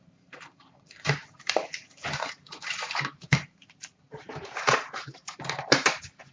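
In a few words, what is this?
card pack wrapper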